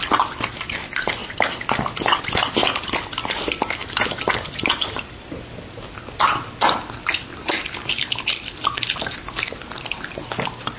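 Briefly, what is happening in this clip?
A dog chewing sliced rice cakes from rice-cake soup: irregular chewing and mouth clicks.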